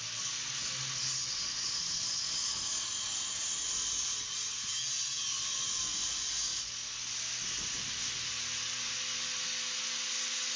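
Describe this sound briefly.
Handheld power grinder running steadily against metal.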